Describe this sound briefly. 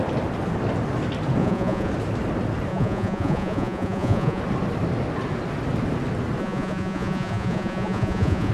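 Heavy rain falling steadily, with a low rumbling underneath that swells now and then.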